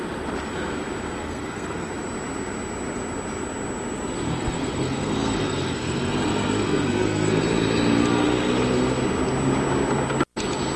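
A steady low engine hum over a noisy background, growing stronger about four and a half seconds in, with a brief drop to silence near the end.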